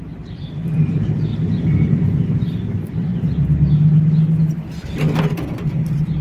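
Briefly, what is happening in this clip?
A low engine hum that swells and fades several times.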